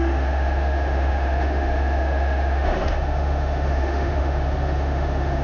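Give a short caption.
Hyundai mini excavator's diesel engine running steadily while it digs.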